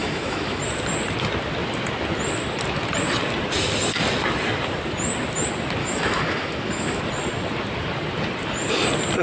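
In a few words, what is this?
spoon on pot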